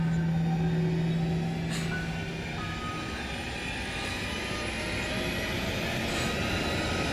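Ominous horror-score drone: a dense low rumble under a held low tone that drops out about halfway through, then a sustained higher tone, with a faint high whine slowly rising.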